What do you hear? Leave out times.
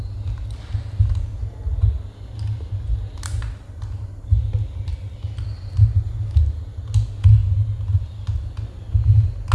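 Small screwdriver and fingers working a plastic security-camera housing: scattered light clicks and handling bumps while the side-cover screw is taken out.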